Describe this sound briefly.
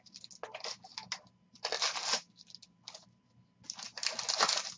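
A Bowman Hobby box of baseball cards being torn open by hand, and its foil card packs pulled out and stacked: cardboard tearing and packs crinkling and rustling in short, irregular bursts.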